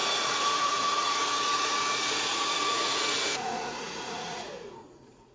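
Compact handheld hair dryer blowing hair dry, a steady whine with a rush of air. About three seconds in it drops to a lower, quieter tone, then winds down and stops near the end.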